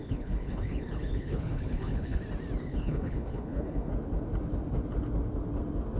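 Steady rumbling noise of wind and sea water against a small boat, with a spinning reel being cranked during a popping retrieve.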